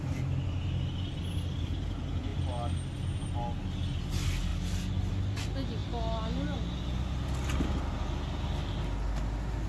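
A steady low hum, with faint voices in the background about three seconds in and again around six to seven seconds in.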